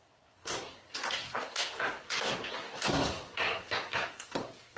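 A rapid, irregular run of sharp knocks and bangs starting just under a second in, about three a second.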